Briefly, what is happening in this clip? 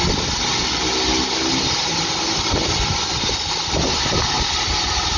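GWR pannier tank steam locomotive and its coaches at a station platform: a steady low rumble with a handful of sharp clanks and knocks scattered through it.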